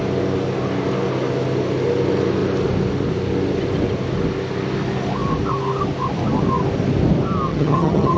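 Male Australian magpie singing softly: short warbling phrases at the start and again from about five and a half seconds in. Under it are a steady low hum and wind.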